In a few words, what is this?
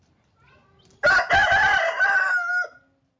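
rooster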